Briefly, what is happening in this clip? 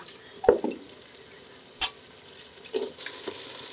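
A metal spoon stirring and scraping in a steel cooking pot.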